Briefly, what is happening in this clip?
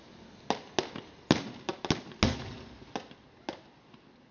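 Aerial fireworks going off: a rapid, irregular string of sharp bangs and crackling reports.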